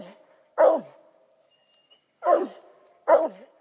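Coonhound barking up a tree in steady single barks, each dropping in pitch at its end; four barks, with a longer pause after the second. This is the tree bark of a hound that has treed game.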